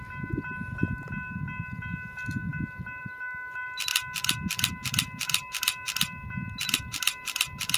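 Wind buffeting the microphone, under a steady high ringing tone. From about three and a half seconds in comes a fast series of sharp dings, roughly three to four a second: a grade-crossing warning bell going off as an Amtrak San Joaquins train approaches.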